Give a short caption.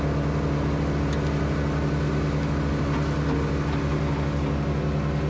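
Ford-powered Bandit wood chipper running hard and steady, chewing through wood, with sharp cracks and splintering now and then as branches go through the drum.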